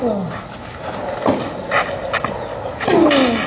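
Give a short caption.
Tennis rally.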